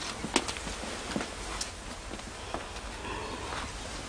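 A few faint, irregularly spaced clicks of footsteps, shoes on a hard floor.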